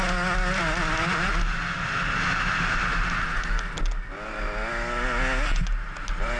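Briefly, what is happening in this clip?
Motocross bike engine heard from on the rider, revving up and shifting through the gears, its pitch climbing, breaking off and dropping again several times as the throttle is opened and closed.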